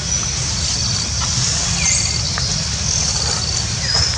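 Forest ambience: a high pulsing insect trill and a few short bird chirps over a steady low rumble.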